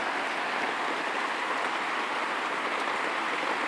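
Steady rain heard from inside a shack, an even hiss with no breaks.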